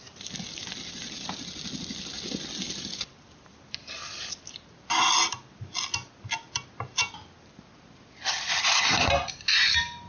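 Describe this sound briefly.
Two-part J-B Weld epoxy filler being mixed and spread: a plastic spreader and a metal putty knife scraping and smearing the paste over a metal part.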